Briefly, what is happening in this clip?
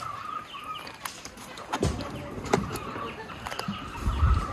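Farmyard chickens clucking and a rooster crowing, with a few sharp plops as raw khinkali dumplings are dropped into a pot of steaming water.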